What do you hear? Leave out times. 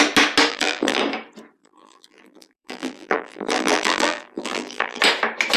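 Mallet tapping a glued oak strip down into the split hickory ax handle.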